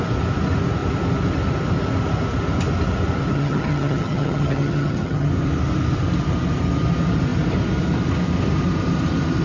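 Poreba gap-bed engine lathe running: a steady mechanical hum with a low rumble and a thin, constant whine over it.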